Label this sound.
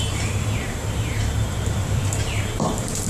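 steel vessels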